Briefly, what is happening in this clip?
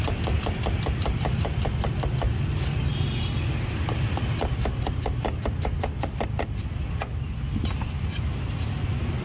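Cleaver chopping vegetables on a thick wooden chopping block.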